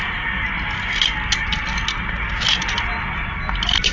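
Hand pruning shears snipping through thin dry twigs: a few sharp clicks and snaps, spaced a second or more apart.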